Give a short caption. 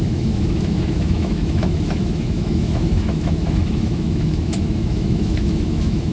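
Steady low rumble inside the cabin of a jet airliner as it taxis, with the engines and the rolling wheels heard through the fuselage. A few faint clicks sound over it.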